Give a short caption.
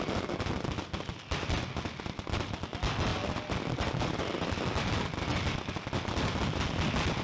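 Valencian-style night ground display ('nocturna'): firecrackers and salutes hung on a wire rack go off in a dense, unbroken barrage of bangs and crackle.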